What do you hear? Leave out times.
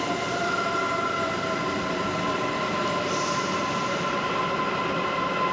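An Ivolga 2.0 (EG2Tv) electric multiple unit pulls into a platform with wheel and rail noise.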